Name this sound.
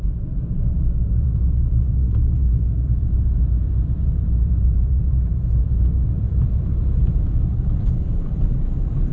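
car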